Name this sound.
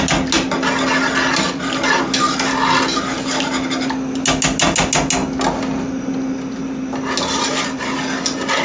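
whisk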